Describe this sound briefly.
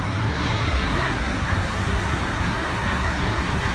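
A steady low rumble of traffic and airport ground noise.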